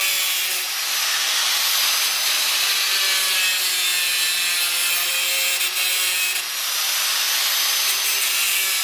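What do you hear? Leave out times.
Small angle grinder with a cut-off disc, running continuously and cutting through a chiller's perforated sheet-metal side panel.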